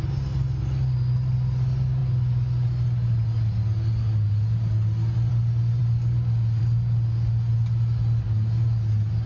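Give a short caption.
Engine of a vintage off-road wrecker truck running as it drives up a dirt hill, heard from inside the cab.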